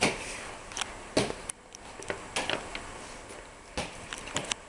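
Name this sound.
ball catching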